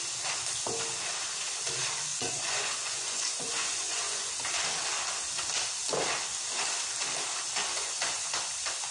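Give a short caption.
Banana slices sizzling steadily in hot oil in a wok, with a spatula scraping and knocking against the pan at irregular moments as they are stirred.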